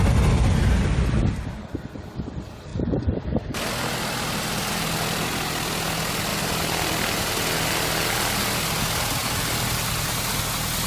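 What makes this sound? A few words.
light aircraft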